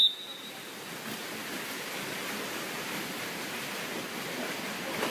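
A short, loud whistle blast just after the start, then steady splashing of several swimmers churning through pool lanes.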